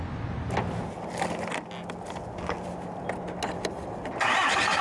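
Pickup truck engine cranking and starting, loud for about a second around four seconds in. Before it, a quieter steady hum with scattered clicks.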